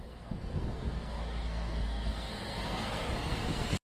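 Outdoor street ambience: a steady low rumble of wind on the microphone mixed with traffic noise and faint voices. It cuts off suddenly at the end.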